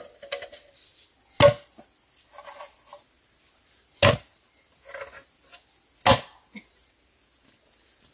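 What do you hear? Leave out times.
Irregular sharp knocks like chopping strikes.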